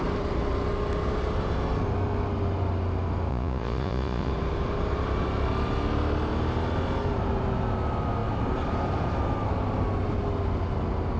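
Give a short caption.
Yamaha Ténéré 700's parallel-twin engine running steadily under way, its revs rising and falling gently through the corners.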